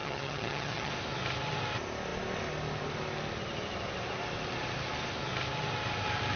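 Steady road noise: a motor vehicle's engine hum under an even rushing noise, growing a little louder toward the end.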